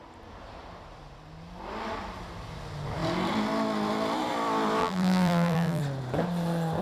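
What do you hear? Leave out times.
Rally car engines driven hard on a gravel forest stage, their pitch climbing and dropping repeatedly with gear changes and throttle lifts as each car passes.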